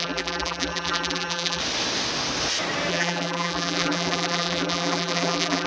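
High-pressure dishwashing machine running: a steady hiss of spraying water, with a brief break about three seconds in.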